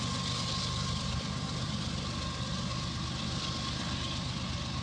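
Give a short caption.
Steady low diesel rumble from a freight train's locomotive as it moves away, easing slightly in level, with a faint steady whine above it.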